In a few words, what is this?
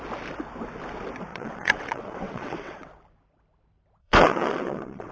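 water splashing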